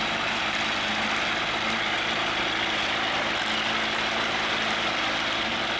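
Outboard motor running steadily at trolling speed, pushing the boat while lures are trolled behind it.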